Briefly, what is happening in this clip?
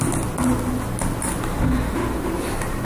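Typing on a computer keyboard: irregular key clicks with short pauses between bursts.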